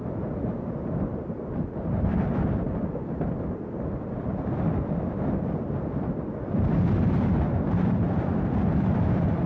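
Strong wind buffeting a GoPro's microphone on an exposed snowfield, a rough rumbling roar that rises and falls in gusts, with a stronger gust about six and a half seconds in.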